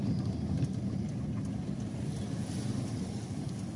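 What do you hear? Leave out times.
Car moving slowly along an unpaved dirt road, heard from inside the cabin.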